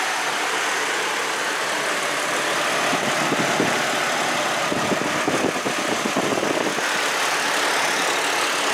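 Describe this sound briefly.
Vortec 4200 4.2-litre inline-six of a 2006 GMC Envoy idling, heard under the open hood as a steady running noise. The engine is warm and, by its scan data, running lean.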